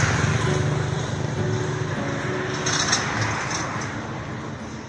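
Rumble of a passing motor vehicle, fading gradually toward the end, with a brief crackle about three seconds in.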